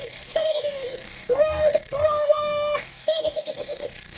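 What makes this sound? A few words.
laughter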